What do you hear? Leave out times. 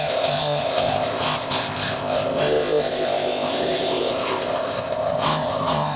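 Small two-stroke engines of large-scale gas RC cars racing, revving up and down over and over as they speed up and slow around the track, their pitch climbing and falling and at times overlapping.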